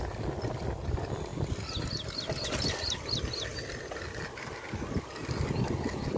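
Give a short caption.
Wind buffeting the microphone and a low uneven rumble while riding a bicycle along a paved path.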